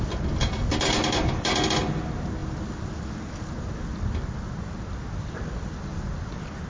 Tempelhofer Feld, Berlin - fence, metal plate rattling
a metal plate attached to the fence rattles in the wind, microphones very close.
(SD702, DPA4060)
Berlin, Germany, December 2012